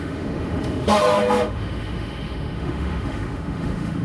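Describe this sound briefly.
Diesel locomotive hauling a slow works train.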